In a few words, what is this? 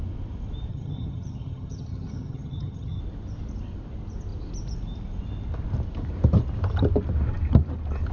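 footsteps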